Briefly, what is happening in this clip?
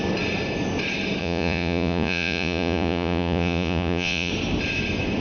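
Tissue-paper roll cutting line running: belt conveyors and the JRT roll band saw cutting machine make a steady mechanical din.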